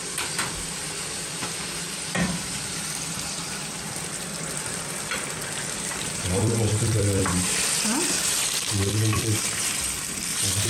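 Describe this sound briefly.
Chopped zucchini and tomato sizzling in a stainless-steel pan while being stirred with a wooden spoon.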